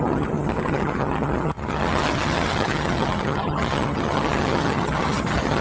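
Loud, steady wind rush buffeting the microphone while riding a motorcycle, with vehicle noise under it; it cuts out for an instant about one and a half seconds in.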